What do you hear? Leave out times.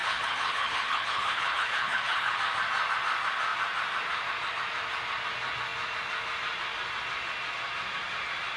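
Model trains rolling along the layout's track: a steady whir of small wheels and motors.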